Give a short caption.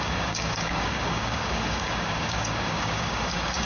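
Eating sounds: rice noodles slurped and chewed, with scattered light clinks of metal cutlery on plates.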